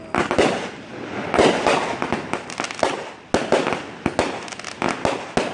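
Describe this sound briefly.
Fireworks display.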